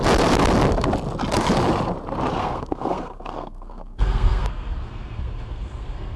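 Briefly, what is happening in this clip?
Vehicle noise with wind on the microphone.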